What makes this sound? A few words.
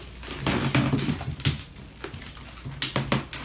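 cat toy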